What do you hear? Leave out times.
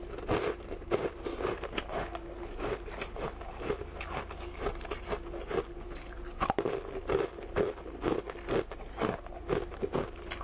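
Close-up bites and chewing of packed, snow-like shaved ice: a dense run of crisp crunches, one after another.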